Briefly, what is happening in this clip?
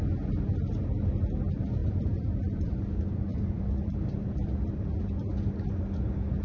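Motorhome driving slowly on a town street: a steady low rumble of engine and road noise.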